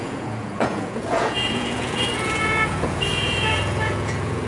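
A chef's knife chops once on a cutting board about a second in. Then vehicle horns toot on and off over a steady hum of street traffic.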